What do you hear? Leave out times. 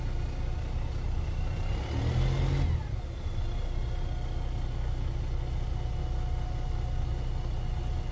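Mercedes-Benz O-500MA articulated bus's diesel engine running with a holed exhaust, a steady low rumble.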